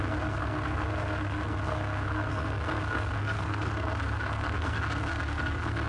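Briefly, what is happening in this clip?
ATV engine running at a steady speed while riding along a dirt road, loud and even, its pitch holding steady throughout.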